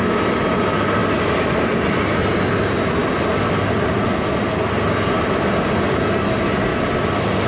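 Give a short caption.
Airbus A330-323 taxiing, its Pratt & Whitney PW4000 turbofans running as a steady rumble with a thin whine on top.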